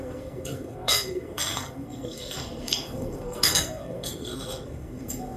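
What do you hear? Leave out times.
A metal spoon clinking and scraping against a glass plate, with about six light, irregular clinks.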